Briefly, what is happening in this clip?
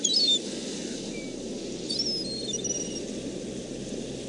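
Sea surf washing over a shingle beach, a steady rushing that swells slowly louder, with a few short high bird chirps above it.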